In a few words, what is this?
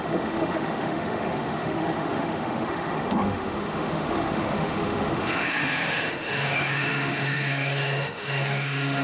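wood lathe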